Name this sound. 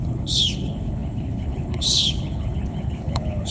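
bird chick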